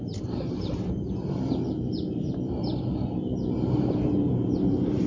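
Bird chirping: short high notes, each sliding downward, repeated roughly every half second, over a steady low hum. A brief rustle comes near the end.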